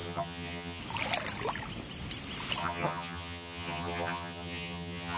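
Footsteps wading through shallow seawater, each step a short slosh and splash, coming irregularly about one or two a second.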